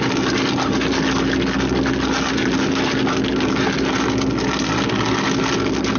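Plastic bag of udon noodles and ponzu being shaken vigorously by hand, giving a continuous crinkling rustle of plastic.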